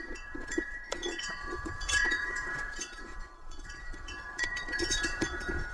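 Wind chime ringing, several sustained tones between about 1 and 2 kHz overlapping and being struck again every second or so, over a low rumble of wind and a few light clicks.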